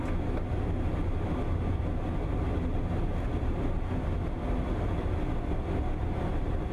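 Airbus A400M's four-engine turboprop drone: a steady low rumble with faint, even engine tones above it.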